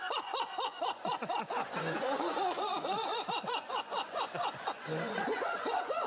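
A man's deliberately forced, joyless laugh: a rapid run of short, high 'ha-ha' pulses, several a second, breaking off briefly twice.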